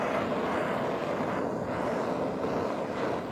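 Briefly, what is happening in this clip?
Handheld air-blowing power tool running steadily, its nozzle worked over the carved wooden surface.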